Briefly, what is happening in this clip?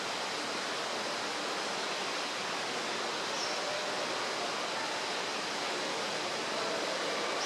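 Water falling steadily into a pool in an indoor tropical rainforest exhibit, a continuous rushing. A few faint high chirps sound above it.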